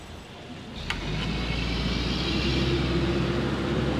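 Garbage truck's diesel engine running close by, swelling in about a second in and then holding steady with a low drone and a hiss above it. A single light clink sounds as it comes in.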